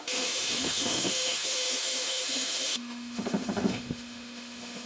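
Cordless drill driving a screw into a wooden lid, running steadily for about three seconds and stopping abruptly. A few light wooden knocks and rubs follow as the wood is handled.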